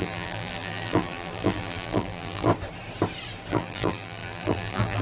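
Kitchen knife chopping shiitake mushrooms on a wooden cutting board: a run of sharp knocks about twice a second, starting about half a second in.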